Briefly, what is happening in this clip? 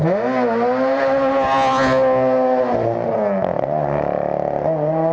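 Race car engines running and revving in a pit lane, their pitch repeatedly rising and falling.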